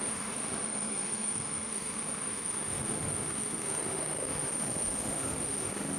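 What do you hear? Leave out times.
MH-139A Grey Wolf twin-turbine helicopter hovering low and touching down, its main rotor running steadily with a high turbine whine.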